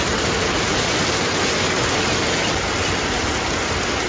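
Rain falling steadily, an even hiss that eases slightly about three seconds in.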